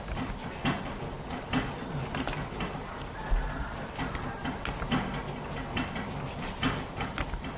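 Computer mouse and keyboard clicks, short irregular taps about once a second, with one soft low thump about three seconds in.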